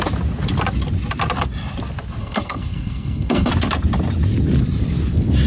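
Low wind rumble on the microphone with a scatter of sharp clicks and knocks from the landing net's frame and handle against the boat as a trout is netted and lifted aboard; the loudest knock comes a little past halfway.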